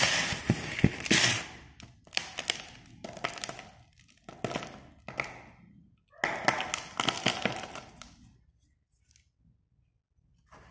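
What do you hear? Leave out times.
Slate pencils being broken by hand, their pieces cracking and clattering in a plastic tub, in several bursts of sharp cracks and knocks.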